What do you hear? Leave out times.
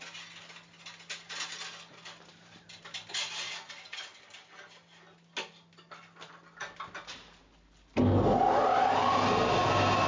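Clicks and rattles of a bandsaw blade being handled and fitted.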